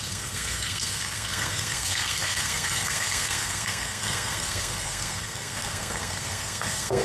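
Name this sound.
frying food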